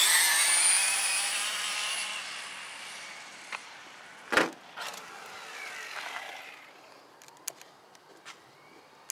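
Two brushless-powered Traxxas RC cars, a Rally and a Rustler on Castle Mamba Monster systems, launching at full throttle: a loud, high electric motor and drivetrain whine that climbs sharply at launch, then fades over several seconds as they run away down the strip. A single sharp knock about four and a half seconds in.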